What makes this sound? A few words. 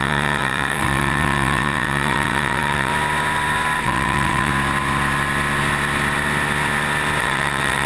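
motorcycle engine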